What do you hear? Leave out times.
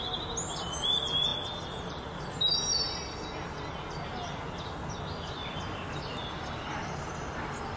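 Small birds chirping and trilling in short, repeated phrases over a steady background hiss of outdoor ambience.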